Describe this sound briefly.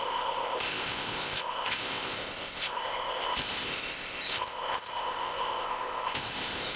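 Small benchtop drill press running with a steady motor whine while its bit cuts into a metal workpiece, giving high-pitched squeals that slide down in pitch. The sound changes abruptly several times.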